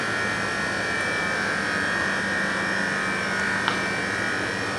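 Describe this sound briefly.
Steady mechanical drone with hiss, a room's background machine noise.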